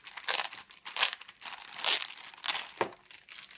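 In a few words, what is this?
plastic bag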